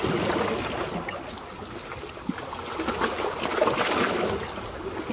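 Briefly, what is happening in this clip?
Small sea waves lapping and washing at the shore.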